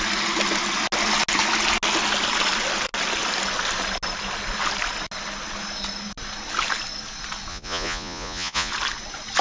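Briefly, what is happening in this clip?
Shallow creek water trickling and gurgling, with scattered short splashes and knocks.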